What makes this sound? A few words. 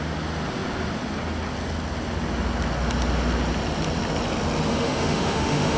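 truck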